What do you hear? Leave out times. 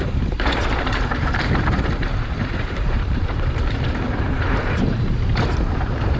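Mountain bike descending a dry dirt trail: wind rushing over the microphone and tyres rolling on loose dirt, with a couple of knocks from bumps in the trail.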